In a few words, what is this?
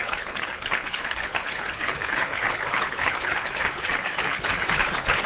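applause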